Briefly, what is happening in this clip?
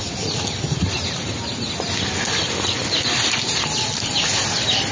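Fired clay bricks knocking against each other as they are picked up and handled, a few separate knocks over a rustling of dry stalks.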